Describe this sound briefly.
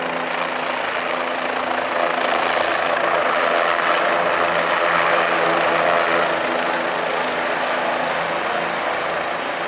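A Bell 407 helicopter, with its four-blade main rotor and Allison 250 turboshaft, approaching and descending to land. The steady rotor and turbine sound grows louder throughout as it comes in close.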